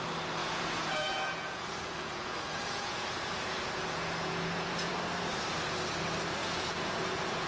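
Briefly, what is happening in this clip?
Liebherr R964 crawler excavator's diesel engine running steadily and loud under a harsh working noise.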